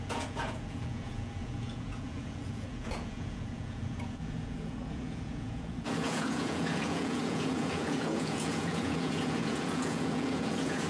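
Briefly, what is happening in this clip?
Restaurant kitchen at work: scattered clinks and knocks of dishes, pans and utensils over a steady low hum.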